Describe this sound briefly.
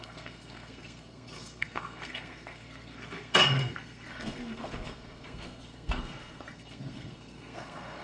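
Kitchen clatter: dishes and utensils clinking and knocking in short, scattered strokes.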